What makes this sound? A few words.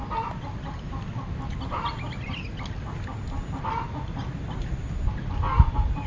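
chicken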